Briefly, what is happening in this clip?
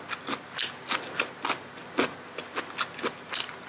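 Close-miked eating: crisp crunching bites and chewing of spicy seafood papaya salad with raw vegetables.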